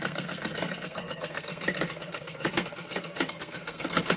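Foot pump of a Clarke CML3 hydraulic motorcycle lift table being worked, the table rising: a run of irregularly spaced sharp clicks and knocks from the pedal and pump.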